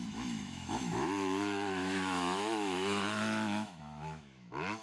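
Dirt bike engine revving as it is ridden, its pitch dipping sharply about a second in and climbing again as the throttle is worked. The engine backs off a little before four seconds in, with a short throttle blip near the end.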